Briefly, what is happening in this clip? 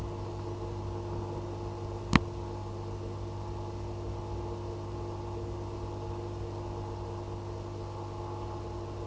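Steady low hum with several held tones from the aquarium's running equipment.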